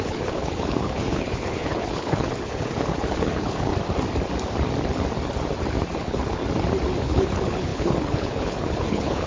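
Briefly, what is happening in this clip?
Heavy summer downpour falling on a paved street: a steady, dense hiss of rain splashing on the wet pavement.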